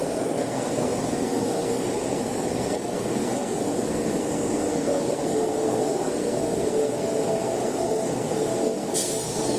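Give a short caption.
Electric metro trains at a station platform: the traction motors whine in tones that glide up and down, over the steady rumble of wheels on rails.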